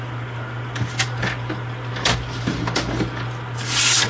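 Cardstock being scored and handled on a paper trimmer: a few light clicks and taps, the sharpest about two seconds in.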